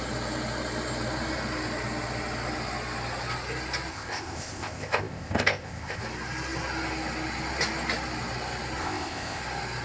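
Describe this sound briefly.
Komatsu PC70 hydraulic excavator's diesel engine running, its note stepping up and down several times as the hydraulics take load while the bucket digs. A few sharp knocks stand out.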